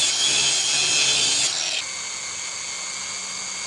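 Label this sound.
angle grinder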